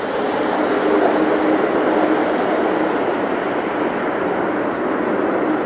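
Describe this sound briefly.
Jet engine roar of an Airbus A330-300 with GE CF6-80E1 turbofans rolling out after touchdown.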